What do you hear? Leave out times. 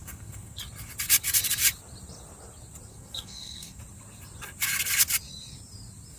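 Short, irregular scraping rubs as fingertips press and smooth white cement paste into screw holes on textured cement siding boards, with faint bird chirps now and then in the background.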